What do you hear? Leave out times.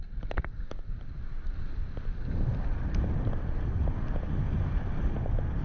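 Wind buffeting the microphone of a camera riding on a moving mountain bike.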